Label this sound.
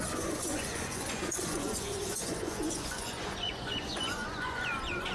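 birds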